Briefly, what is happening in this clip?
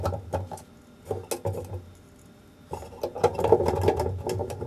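Screwdriver driving screws through a motherboard into the standoffs of a steel PC case.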